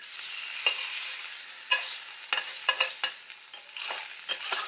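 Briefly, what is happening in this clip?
A pork sausage patty sizzling in oil in a wok.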